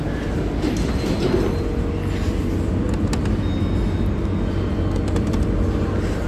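Steady low rumble of shopping-centre background noise, with a few light clicks in the middle.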